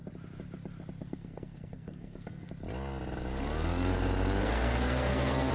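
Paramotor's two-stroke Vittorazi engine idling with an even pulse, then throttled up about halfway through, the pitch climbing and the engine running much louder at high power as the wing is pulled up for a Cobra launch.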